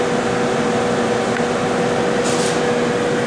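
A powered-up Femco HL-25 CNC turning center sitting idle: a steady electrical hum with a few even tones over a fan-like rushing noise. There is a single faint click about one and a half seconds in, and a brief hiss a second later.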